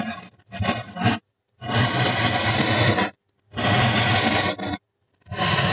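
A drawing tool's tip scraping along white polystyrene foam in about five separate strokes, most lasting a second or more, with short silent gaps between them.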